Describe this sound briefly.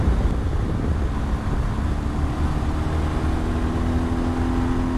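BMW R 1250 GS boxer-twin engine pulling hard at highway speed under heavy wind rumble, heard from the rider's seat.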